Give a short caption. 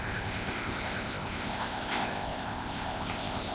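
Concrete-pour machinery running steadily.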